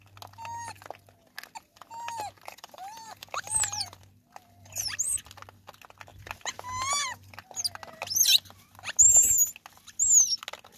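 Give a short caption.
Rhesus macaques calling: a string of short coos, each rising and falling in pitch.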